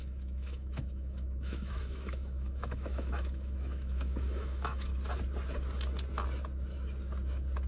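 Steady low rumble of a car idling, heard inside the cabin, with scattered rustling and scraping as someone shifts about.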